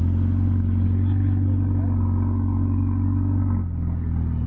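A car engine running steadily at slightly raised revs, then settling back to a lower idle about four seconds in.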